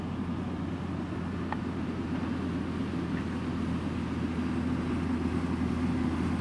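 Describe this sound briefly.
Large farm tractor's engine running steadily as it drives closer, growing gradually louder.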